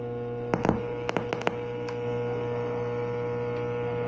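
Homemade crystal radio set's audio giving only a steady mains hum and no station, with the ground wire connected directly. A few sharp clicks come about a second in as the wiring is handled.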